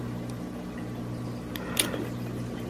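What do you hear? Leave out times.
Small, sharp metal clicks and taps, about eight scattered through, as steel tweezers fiddle a 377 button-cell battery into the open back of a quartz pocket watch, over a faint steady low hum.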